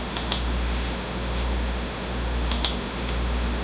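Computer mouse clicks: two quick pairs of clicks about two seconds apart, over a low steady hum.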